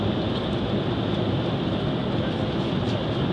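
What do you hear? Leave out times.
Steady cabin noise of a jet airliner in climb.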